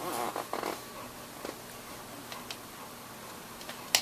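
A dog's low, rattling grumble lasting about a second at the start, followed by a few faint clicks.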